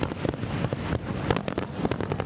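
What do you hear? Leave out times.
Aerial fireworks display: a dense, continuous barrage of shell bursts and crackling, the bangs following one another without pause.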